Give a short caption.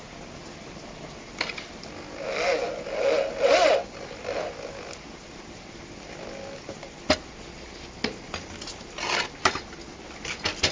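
Scattered knocks, taps and clatter of a plastic meter box and hand tools being handled and set down on a wooden board.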